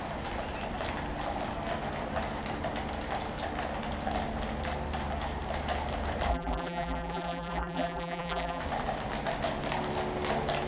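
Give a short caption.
Many shod horses' hooves clip-clopping on a tarmac road as a mounted escort and horse-drawn coaches walk past, a dense overlapping patter growing gradually louder, with a low steady hum underneath.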